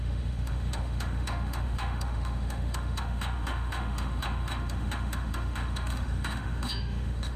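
Chipping hammer tapping repeatedly on a fresh weld bead on a steel axle sleeve, knocking off slag at about four to five sharp strikes a second. An engine idles steadily underneath.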